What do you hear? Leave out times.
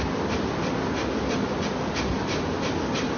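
Kapalbhati breathing.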